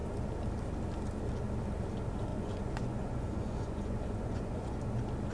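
Steady low hum of a car's cabin with the car standing, with a few faint clicks of chewing.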